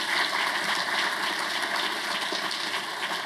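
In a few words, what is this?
applause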